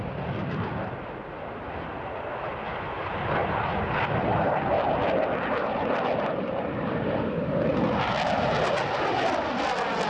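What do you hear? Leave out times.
Twin-engine F/A-18 Hornet-type fighter jet flying a display pass. The jet noise swells and fades as the aircraft passes.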